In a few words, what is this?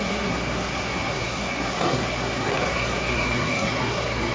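truck engine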